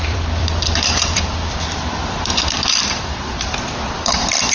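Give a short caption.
Clutch springs and bolts clinking and clicking as they are handled and set into a dirt bike's clutch pressure plate: many sharp metallic clinks at irregular intervals, some in quick clusters.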